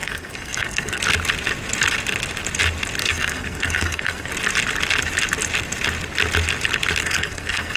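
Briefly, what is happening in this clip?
Rain falling, with many irregular close taps of raindrops striking the camera housing, and rainwater trickling from a metal downspout outlet onto concrete.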